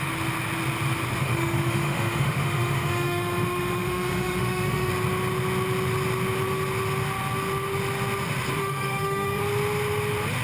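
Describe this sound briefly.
Yamaha YZF-R6's inline-four engine pulling at speed.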